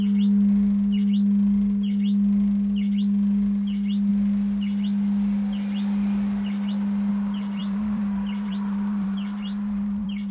Pl. du Château, Frazé, France - Frazé - église Notre Dame
Frazé (Eure et Loir)
Église Notre Dame
Une seule cloche - Volée